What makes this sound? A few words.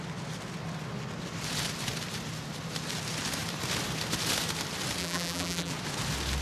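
rain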